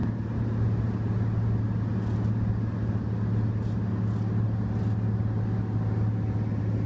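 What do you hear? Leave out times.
Floatplane engine and propeller droning steadily through the approach.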